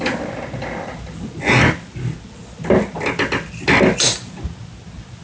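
Irregular thuds and knocks from the apartment upstairs, which the tenant below takes for stomping. There is one heavy thud a couple of seconds in, then a quick run of knocks, and the loudest and sharpest knock comes just past four seconds in.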